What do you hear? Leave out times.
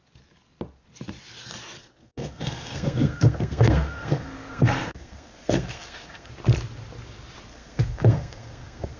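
Silicone spatula folding and scraping macaron batter around a plastic bowl in irregular strokes.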